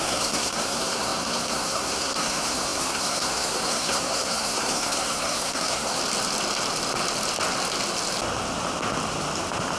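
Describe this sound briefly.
Heavy rain pouring onto a street, a steady hiss.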